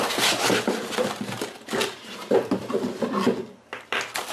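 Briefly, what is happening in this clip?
Cardboard box and plastic packaging crinkling and rustling as a security camera is unpacked from its bag and foam inserts, with irregular crinkles and sharp clicks.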